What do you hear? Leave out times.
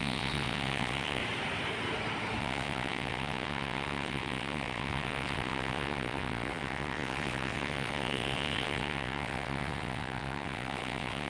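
Road traffic: cars passing steadily on a multi-lane road.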